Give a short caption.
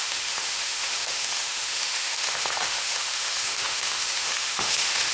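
Bracken fern and onion frying in oil in a frying pan: a steady sizzle with scattered small pops and crackles.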